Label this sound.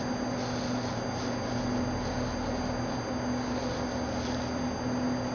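servo motor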